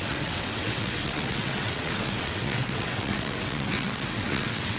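Freight cars rolling past at close range: a steady rumble of steel wheels on rail, with faint clicks over the rail joints from about three and a half seconds in.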